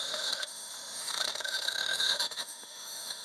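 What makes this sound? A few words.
flex shaft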